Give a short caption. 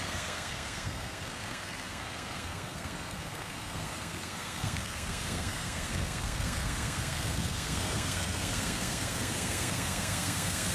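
Steady hiss of heavy rain with wind buffeting the microphone, and cars driving through standing floodwater, their tyres throwing up spray.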